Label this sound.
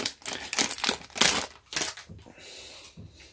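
foil wrapper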